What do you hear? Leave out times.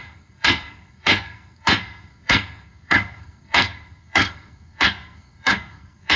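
Blacksmith's hammer forging a red-hot piece of steel on an anvil, an old hammer head being drawn into an adze.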